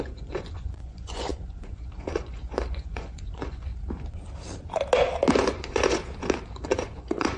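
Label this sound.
chewing chalk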